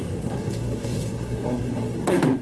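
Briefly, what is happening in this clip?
Pot of broth simmering on a gas burner: irregular bubbling over a steady low hum.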